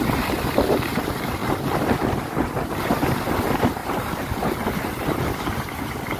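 Wind rushing over the microphone as the skier moves downhill, mixed with the steady scrape of skis running over groomed snow.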